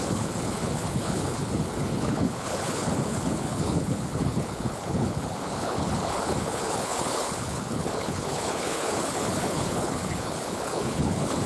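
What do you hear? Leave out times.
Lake waves washing against driftwood and the flooded shoreline in uneven surges, with wind rumbling on the microphone.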